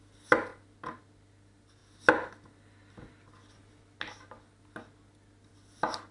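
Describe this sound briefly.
Chef's knife (a 230 mm gyuto) slicing rounds off a sweet potato, each cut ending in a sharp knock of the blade on a wooden cutting board.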